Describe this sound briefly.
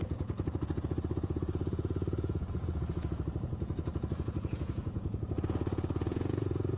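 A 2008 Honda TRX400EX ATV's air-cooled single-cylinder four-stroke engine pulls at low trail speed.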